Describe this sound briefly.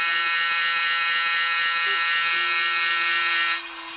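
Sound-decoder air horn of a model Baldwin Centipede diesel locomotive with Paragon 2 DCC sound, played through the model's small speaker.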